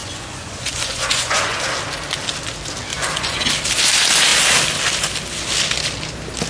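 Rustling and scuffling in dry leaf litter, with scattered crackles and a loud burst of rustling about four seconds in.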